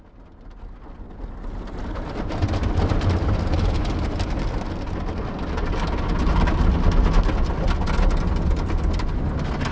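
Steady low rumble of a car on the move, fading in over the first couple of seconds, with a dense crackling patter of rain over it.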